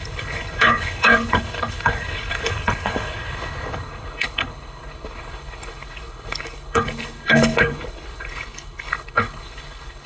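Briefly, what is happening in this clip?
Wooden spoon stirring fusilli pasta and cubed cheese in a metal pot, with scattered sharp knocks and clicks as the spoon hits the pot, over a low steady hum.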